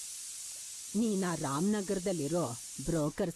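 Food sizzling in a pan on a kitchen stove: a steady hiss that starts suddenly just after the start and stops shortly before the end.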